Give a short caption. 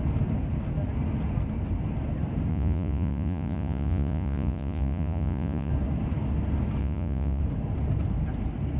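Steady running rumble of wheels on rail inside a passenger coach of an InterCity 125 HST at speed.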